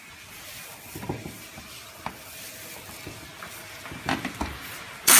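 A few light knocks and handling noises from the chair parts, then a handheld power drill starts up loudly and abruptly just before the end, running steadily.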